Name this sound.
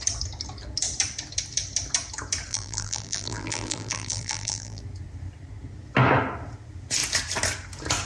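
hand slap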